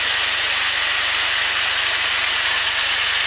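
Fat and juices of a whole pig sizzling on the hot top of a wood stove: a steady, even hiss.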